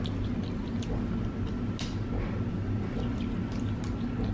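Capuchin monkey eating hazelnuts: small scattered crunching clicks as he chews, with one sharper crack about two seconds in, over a low steady hum.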